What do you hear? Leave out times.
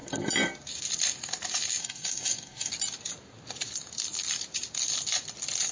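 Foil candy wrappers crinkling and tearing as chocolate umbrellas are unwrapped by hand, in several bursts with quieter gaps. A few sharp clinks come from the chocolates being set down on a ceramic plate.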